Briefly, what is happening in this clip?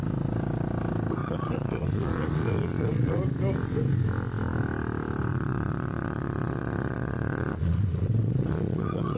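A heavily loaded dirt motorcycle's engine running at low revs as it is eased over a rocky track.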